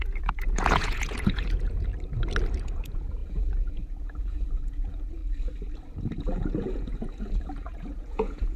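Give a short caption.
Muffled pool water heard through a submerged camera.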